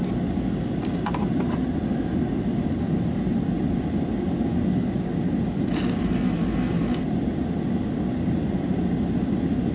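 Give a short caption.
Desoldering work on a mouse circuit board: a few light clicks.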